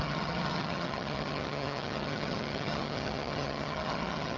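Goped's Zenoah G23LH two-stroke engine idling steadily while the mixture screw on its stock carburettor is turned with a flathead screwdriver to lean it out; the engine note shifts a little midway.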